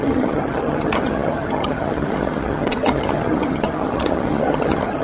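Light metallic clicks and taps from a roller assembly being handled and slid back into the front of a Zebra ZE500 label print engine: a soft click about a second in, then a sharper click about three seconds in with a second one right after, over a steady low hiss.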